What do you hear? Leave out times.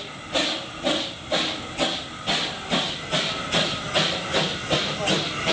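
Narrow-gauge steam tank locomotive 'Hoya' pulling away with its train.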